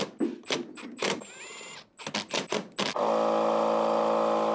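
Metal hardware clicking and clinking as it is handled for about three seconds. Then a small cordless driver's motor spins steadily for about two seconds, backing the 8 mm hex bolts out of the wheel hub.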